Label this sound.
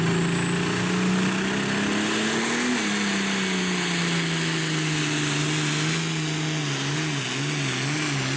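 tractor engine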